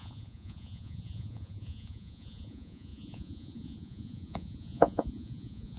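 Steady high chirring of crickets or other insects, over a low rumble. About four and a half seconds in come a few sharp clicks from a wooden spoon knocking against the glass jar of raspberry preserves.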